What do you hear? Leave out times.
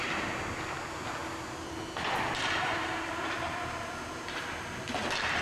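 Sharp knocks of hockey sticks and the puck during play.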